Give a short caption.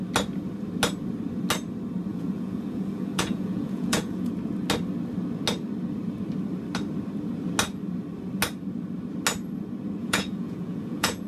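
Hand hammer striking a glowing billet of chainsaw chain on a steel anvil to set a forge weld.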